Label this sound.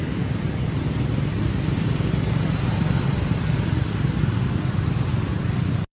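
background noise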